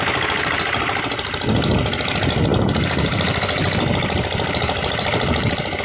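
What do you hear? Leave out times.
Fishing trawler's engine running steadily.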